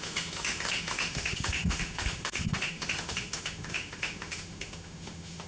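Light applause from a small audience, a patter of claps that thins out and dies away about four seconds in, with two dull thumps in the middle.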